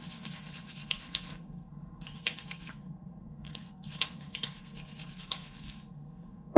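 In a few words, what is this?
metal scrubbing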